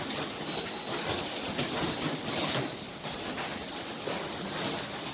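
Automated pouch-cell assembly machinery running: a steady hiss with frequent clicks and clattering knocks.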